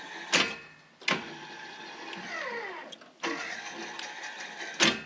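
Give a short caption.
Rebuilt 12-volt linear actuator on a Walker zero-turn mower's implement mount, its small electric motor and gearing running in several short bursts. Each burst starts with a sharp click, and the motor's whine slides down in pitch as it runs.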